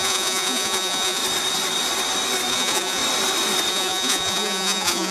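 Countertop blender crushing ice with fruit syrup, its motor running steadily with a high whine over the grinding, then winding down as it is switched off near the end.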